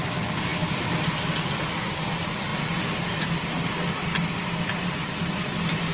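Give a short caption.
Dübs crane tank steam locomotive moving slowly along the line, giving off a steady hiss of steam.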